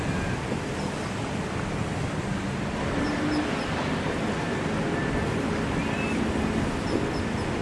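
Steady rushing noise of choppy sea and breaking surf.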